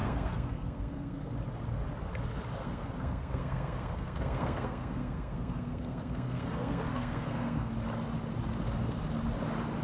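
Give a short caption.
Small surf washing onto a sandy beach.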